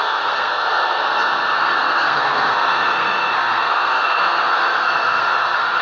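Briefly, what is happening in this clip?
Sound from HO-scale model locomotives running on a layout: a steady hiss with a faint thin high whine.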